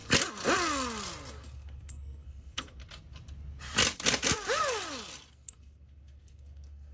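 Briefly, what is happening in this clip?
Pneumatic impact wrench hammering lug nuts loose to take a wheel off, in five separate bursts, one per nut. Each burst is a rapid rattle that ends in a falling whine as the tool spins down.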